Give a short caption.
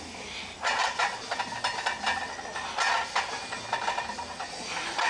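Metal rattling and clinking of the weight plates on a heavily loaded barbell during squat reps.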